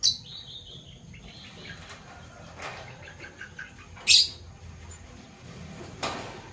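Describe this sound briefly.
Fischer's lovebirds chirping.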